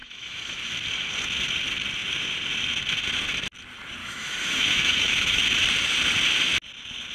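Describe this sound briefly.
A 1965 Ford Mustang driving at speed: wind rushing over the microphone with road and engine noise underneath.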